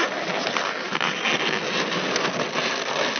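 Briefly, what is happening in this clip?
Inflated latex twisting balloons rubbing and crinkling against each other and against hands as a balloon sculpture is turned and handled.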